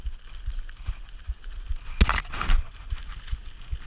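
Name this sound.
mountain bike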